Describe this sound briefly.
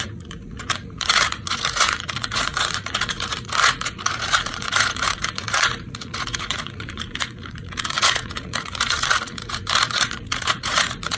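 Plastic 3x3 Rubik's Cube being turned rapidly by hand: a fast, continuous clatter of clicks as the layers snap round.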